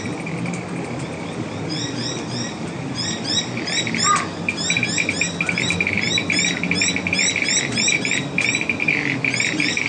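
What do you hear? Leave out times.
Frogs calling in a steady high-pitched trill.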